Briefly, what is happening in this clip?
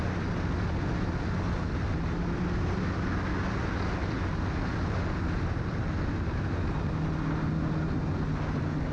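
Snowmobile engine running steadily at trail speed, with track and wind noise.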